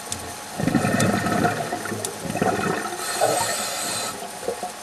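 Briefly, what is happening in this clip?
Scuba diver breathing through a regulator underwater: a hiss on each inhale.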